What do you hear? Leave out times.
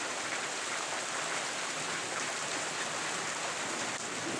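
Steady rain falling, an even hiss with a few scattered sharper drop ticks.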